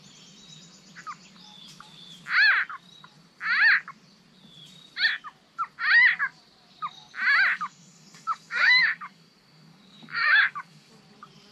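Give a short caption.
Small frogs calling.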